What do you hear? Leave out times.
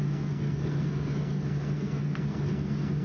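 Cabin noise inside a Boeing 787-8 airliner taxiing on its jet engines: a steady low hum with a hiss over it.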